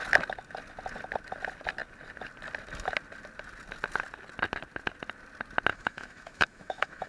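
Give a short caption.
Mountain bike rattling and clattering over a rough dirt trail, with frequent sharp clicks and knocks over a steady rushing noise.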